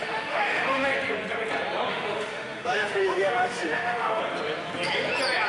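Many young people talking and calling out over each other in a large sports hall, with a few short knocks of balls bouncing on the floor.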